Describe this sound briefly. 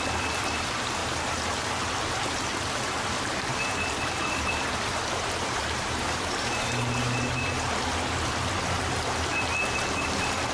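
Mountain trout stream running, a steady rush of water that grows slightly louder.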